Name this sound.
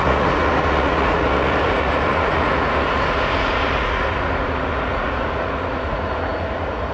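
freight train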